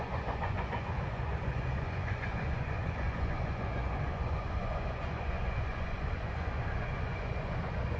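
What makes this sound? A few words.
freight train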